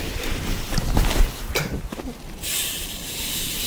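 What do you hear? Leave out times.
Wind buffeting an action camera's microphone as a bicycle rolls over a wet, slushy pump track, with tyre noise and knocks from the bike over the bumps. The noise changes abruptly several times.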